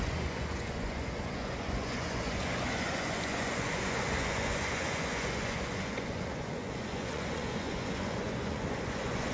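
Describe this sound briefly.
Surf washing onto a beach, a steady rushing noise, with wind rumbling on the microphone.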